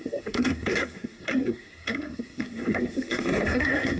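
Irregular knocks and clatter of fish and gear being handled on a sit-on-top kayak, over a low rumble.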